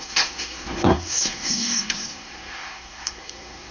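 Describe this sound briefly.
Handling sounds from pouring soap batter out of a metal mixing bowl into a wooden loaf mold: a few light clicks and knocks.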